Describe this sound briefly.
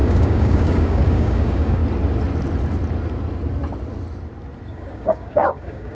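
Outdoor waterfront ambience.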